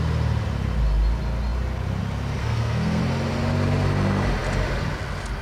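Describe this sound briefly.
Mercedes-Benz Ponton 220A's straight-six engine running as the car is driven, heard from inside the cabin, its pitch rising and falling with the gears and revs.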